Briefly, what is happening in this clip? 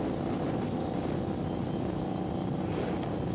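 Onboard sound of a Mirage 250 cruiser motorcycle's V-twin engine running at a steady cruising speed.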